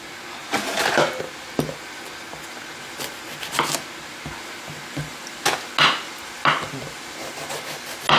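Kitchen knife cutting through aubergines onto a wooden chopping board: about eight sharp, irregularly spaced knocks of the blade striking the board.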